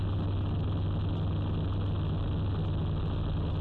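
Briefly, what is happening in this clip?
J-3 Kitten ultralight's engine and propeller running steadily in cruise flight, a constant low engine drone with heavy air rush over the wing-mounted camera.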